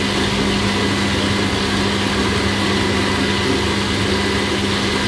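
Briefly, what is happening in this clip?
Washing machine running, its electric motor sounding steadily.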